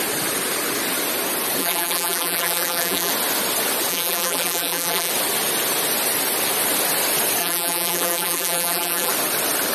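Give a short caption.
Water pouring over a dam spillway and rushing across the concrete apron in a loud, steady rush: the dam is overflowing with floodwater after heavy rain.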